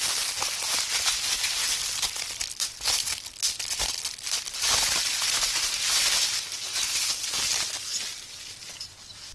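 Bubble wrap crinkling and rustling as it is handled and pulled open by hand, with a few sharp clicks about two and a half to four and a half seconds in. It quietens over the last couple of seconds.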